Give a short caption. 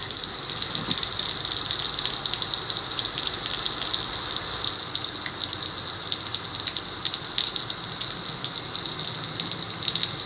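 Steady rain falling, a dense, even hiss of many small drops.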